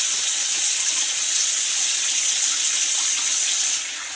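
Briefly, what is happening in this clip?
Bathroom sink faucet running steadily into the basin while a soapy disposable face mask is washed by hand beside the stream.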